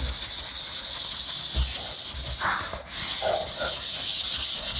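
A chalkboard eraser wiping chalk off a chalkboard in quick, even back-and-forth strokes, with a short break about three seconds in before the wiping resumes.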